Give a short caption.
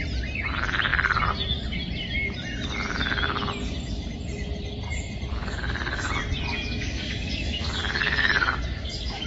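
A frog croaking.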